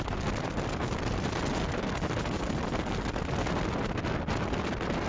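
Wind buffeting the microphone on a RIB boat running at speed, mixed with the boat's engine and the rush of water along the hull. Loud and steady throughout.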